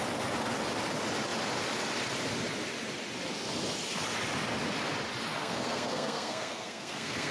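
Small waves breaking and washing up a sand beach, the surf swelling and easing, with some wind noise on the phone's microphone.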